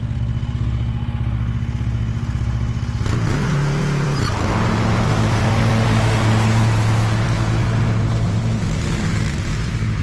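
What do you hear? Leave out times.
Husqvarna V554 stand-on mower's engine running steadily.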